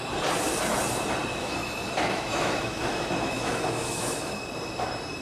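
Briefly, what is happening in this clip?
An R142 subway train pulls into the station and passes close by. Its wheels squeal steadily on the rails, with several loud clacks as the cars roll over the rail joints.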